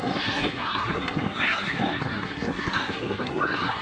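Many high-pitched young voices shouting and calling over one another during play in a youth football match, over a steady low rumble of outdoor noise.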